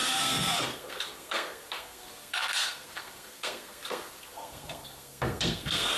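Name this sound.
drill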